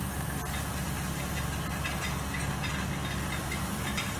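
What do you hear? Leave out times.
Vervaet self-propelled slurry tanker's diesel engine running steadily while its pump throws a jet of water, a constant low engine hum under the steady hiss of the spray.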